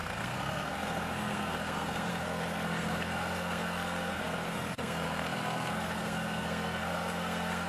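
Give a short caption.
A motor running steadily with an even, unchanging hum, with a few brief rising sweeps in its low tones.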